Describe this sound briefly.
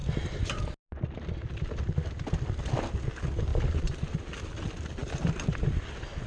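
2015 Cannondale Jekyll 4 full-suspension mountain bike rattling and clattering as it rolls downhill over dirt and rocks on singletrack, with tyres crunching and a steady run of knocks and clicks.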